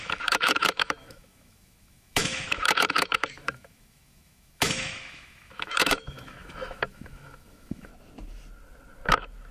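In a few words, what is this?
rifle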